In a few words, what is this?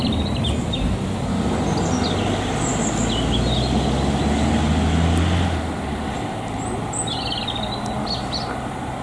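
rumble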